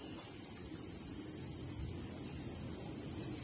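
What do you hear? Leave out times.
Steady high-pitched insect chorus drones without a break. A bird calls over it.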